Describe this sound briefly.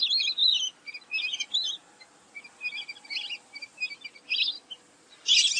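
A flock of lesser whistling ducks calling.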